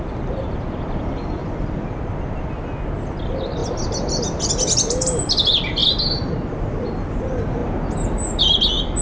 Île Renote, Trégastel, France - Robin Redbreast and distant sea [Ile Renote ]
Un Rouge-gorge dans un arbre, la mer et du vent en arrière plan.
A Robin Redbreast close and the sea heard from the other side of the peninsula.
April 2019.